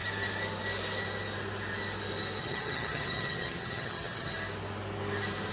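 Felder bandsaw running while a chestnut board is fed through it: a steady machine hum with a high, even whine.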